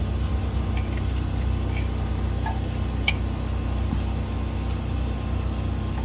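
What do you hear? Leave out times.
Hand tools working on the oil pickup tube bolt under the car: faint scraping and ticking.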